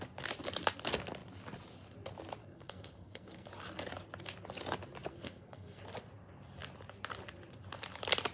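Plastic sleeve pages of a trading-card binder crinkling and rustling as the binder is handled and its pages turned, in irregular bursts, loudest about half a second in and again near the end.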